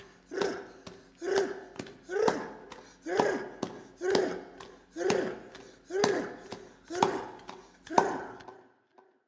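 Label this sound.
man's voice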